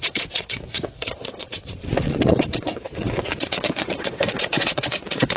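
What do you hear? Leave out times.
Irregular clicking, knocking and scraping of hand tools and fasteners worked against the underside of a CFMoto UForce 600 during a skid plate installation, with gravel shifting under the worker.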